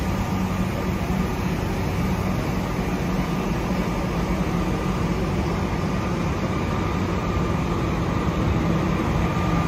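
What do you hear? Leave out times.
Steady low hum and rush of Greyhound diesel motorcoaches idling in a parking lot, with a faint steady whine above it.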